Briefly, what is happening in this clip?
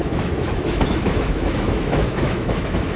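Train running on the rails, a steady rumble with repeated clicks from the wheels.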